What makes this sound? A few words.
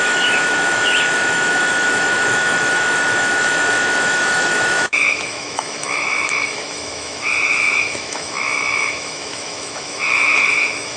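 frog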